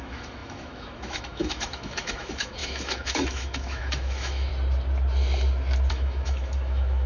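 Great Dane puppies playing rough: a run of scuffling clicks and knocks, with one sharp, short cry that drops in pitch about three seconds in. A low rumble underneath grows louder in the second half.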